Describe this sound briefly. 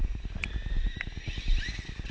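Electric motor whine of an Axial Yeti XL RC truck, rising in pitch again and again as it accelerates. Under it runs a steady low rumble.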